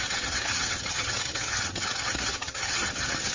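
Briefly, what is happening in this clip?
Flux-core wire-feed welder laying a bead on a steel bracket.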